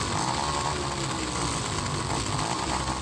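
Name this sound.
engine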